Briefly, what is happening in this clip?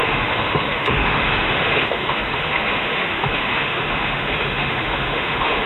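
Choppy water lapping and splashing against a kayak's hull: a steady rush of small waves with scattered light slaps.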